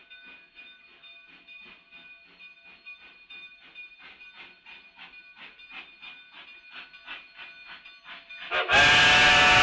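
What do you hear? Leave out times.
Narrow-gauge steam locomotive pulling out with a train: a faint, steady rapid beat of exhaust chuffs that grows gradually louder.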